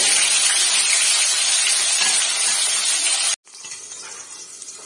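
Pieces of raw jackfruit frying in hot oil in an aluminium kadai, a dense steady sizzle. A little past three seconds in it drops abruptly to a faint hiss, with the lid on the pan.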